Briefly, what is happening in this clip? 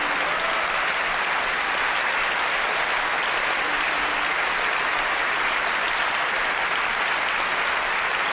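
Audience in a large concert hall applauding steadily after an orchestral premiere.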